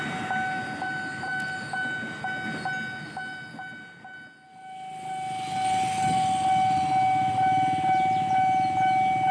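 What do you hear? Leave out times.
Railway level-crossing alarm sounding a steady, evenly pulsing tone as a train passes with a low rumble.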